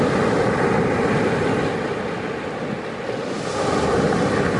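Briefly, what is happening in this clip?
Sea waves breaking on a pebble beach: a steady rush of surf that swells and eases as the waves come in.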